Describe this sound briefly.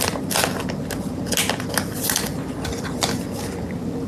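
Trading cards and a foil pack wrapper being handled: scattered light clicks and taps with a few brief rustles.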